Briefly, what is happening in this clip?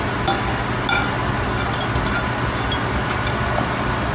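Kitchen bowls and utensils being handled.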